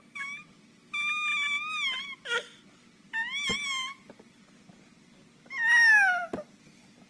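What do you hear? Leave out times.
A baby of about eight and a half months squealing and babbling in short high-pitched bursts with pauses between.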